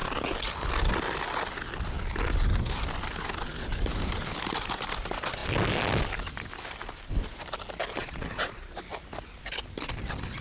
Olsztyn, Polska - Ice skating (2)
Ice skating with lavalier mics inside gloves. Zoom H4n.
Olsztyn, Poland, 3 February 2013, 17:50